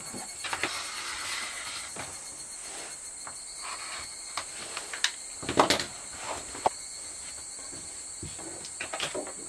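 Chalk and hands rubbing over cotton fabric, then a string of small clicks and knocks as sewing tools and a plastic template are handled and set down on a cutting mat, the loudest about five and a half seconds in. Behind it runs a steady high-pitched chirring of insects.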